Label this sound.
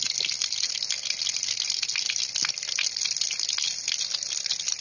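rain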